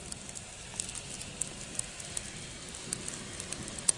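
Distant rumble of an ATR 72 turboprop airliner rolling out on the runway after landing, with frequent sharp crackling clicks over it.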